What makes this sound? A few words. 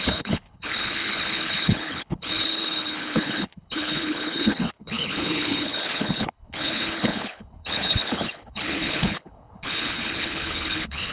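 cordless drill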